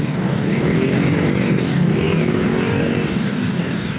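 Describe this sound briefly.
Motorcycle engines running close by at a level crossing.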